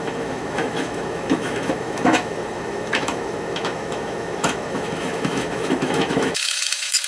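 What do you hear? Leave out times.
Scattered small clicks and taps from hand assembly: a long T10 driver and small metal screws are handled while a screw on a carbon fiber monitor mount is tightened.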